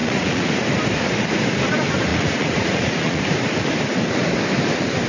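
Swollen mountain river in flood, its fast grey water rushing over boulders with a steady, unbroken roar.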